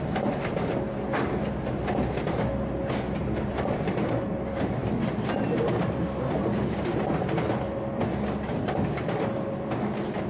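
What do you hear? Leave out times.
Office photocopier running continuously.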